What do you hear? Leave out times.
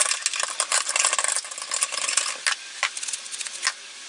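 Irregular metallic clinks, sharp clicks and scrapes from hand work on a small aircraft instrument: a screwdriver and small parts knocking against its metal frame during reassembly.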